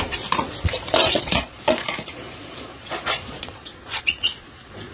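White mice scurrying and scratching over loose coconut-fibre bedding in a plastic tub, with irregular taps and scrapes. There is a brief cluster of louder clicks and scrapes near the end, as a bullfrog seizes one of the mice.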